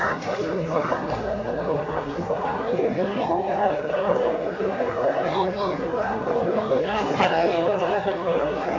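Several people talking at once: continuous overlapping chatter of voices close to the microphone.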